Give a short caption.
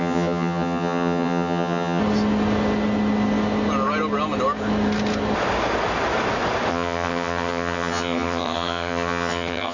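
Steady in-flight noise on the flight deck of a CC-150T Polaris jet tanker: the rush of air and engine hum. The noise changes character abruptly several times, with a steady low hum tone through the later part.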